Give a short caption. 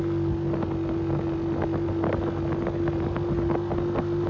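Honda motorcycle engine running steadily under way, with wind buffeting the microphone.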